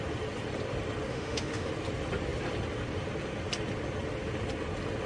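Marinated beef short ribs sizzling on a hot, steaming griddle, with a few sharp clicks of kitchen scissors and tongs cutting the meat.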